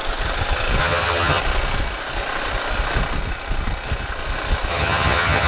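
A 150 cc motorcycle riding along a dirt trail, its engine running under way, with a heavy, uneven low rumble throughout.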